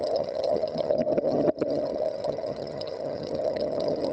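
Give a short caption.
Underwater noise picked up through a waterproof compact camera held below the surface: a steady, muffled rush of water with occasional gurgles and scattered faint clicks.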